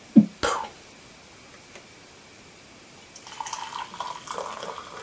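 Hot water poured from a kettle into a mug, a trickling fill starting about three seconds in and lasting about two seconds. Two short knocks come shortly before, near the start.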